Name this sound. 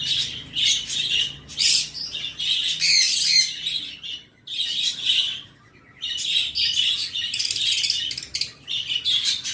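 birds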